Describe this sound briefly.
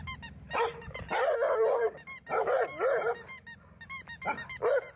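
Squeaky dog toy squeaked rapidly over and over.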